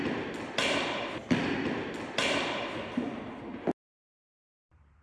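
Sharp knocks in a large echoing indoor cricket hall, about one a second, each ringing on in a long reverberant tail. They stop abruptly about three and a half seconds in, and after a short gap only faint room noise with a couple of light ticks remains.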